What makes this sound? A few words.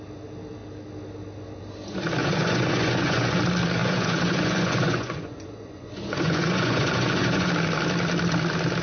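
sewing machine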